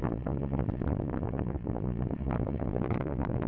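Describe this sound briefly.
Bus driving over a rough dirt road: a low engine and road rumble full of rattles and knocks, with wind buffeting the microphone at the open window.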